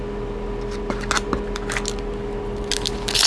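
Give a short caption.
Foil wrapper of a Magic.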